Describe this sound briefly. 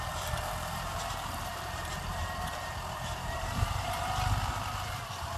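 Massey Ferguson 6480 tractor's six-cylinder diesel engine running steadily under load while pulling a plough, a low rumble with a higher whine that drifts up and down in pitch.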